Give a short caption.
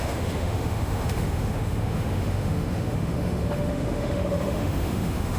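Steady low rumble of a motorcycle ride through town traffic: the bike's engine and the surrounding two-wheelers and autorickshaws running.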